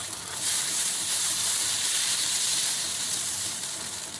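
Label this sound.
frying food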